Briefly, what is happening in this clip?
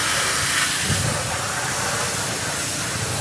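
Pressure washer spraying in a steady hiss over the hum of its pump.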